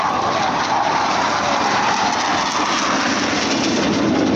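Jet aircraft flying past: a loud, continuous roar whose pitch falls steadily as it goes by.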